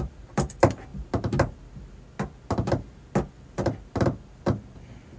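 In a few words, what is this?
tapping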